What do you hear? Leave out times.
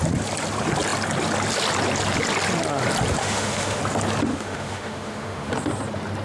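Paddling a tandem sit-on-top kayak: the double paddle's blades dip and splash with scattered knocks, water laps at the hull, and wind buffets the microphone over a steady low hum.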